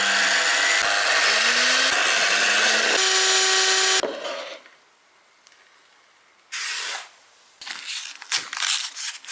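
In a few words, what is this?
hand mixer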